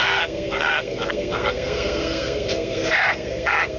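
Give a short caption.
A steady low hum or drone runs all through the film's soundtrack, with short irregular bursts of voice-like sound over it.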